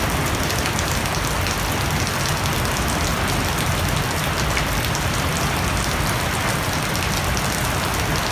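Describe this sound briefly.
Heavy rain falling on a wooden deck and broad-leaved shrubs, with water streaming off the edge of a thatched roof: a steady, even hiss with fine pattering of drops.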